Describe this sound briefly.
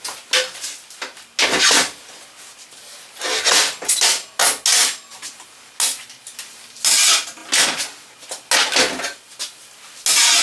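Metal bar clamps clanking and clicking as they are set and tightened on a glued-up wooden block.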